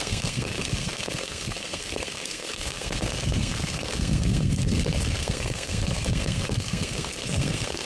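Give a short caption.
Rain falling on wet asphalt and a puddle: a steady patter of many small drop ticks. A low rumble swells and fades several times underneath.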